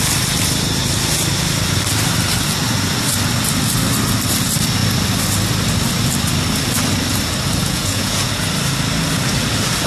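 A steady low rumble at an even level, with faint scattered clicks above it.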